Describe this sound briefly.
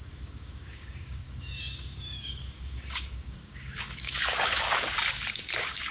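Evening lakeside ambience: a steady high drone of crickets and other insects, scattered short bird chirps, and a low rumble underneath. A few brief whooshes break in.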